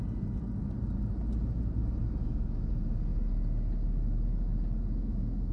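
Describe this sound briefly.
Car road noise heard from inside the cabin at highway speed.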